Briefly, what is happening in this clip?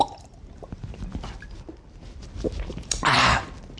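A man gulping hot sauce straight from the bottle, with faint swallowing clicks.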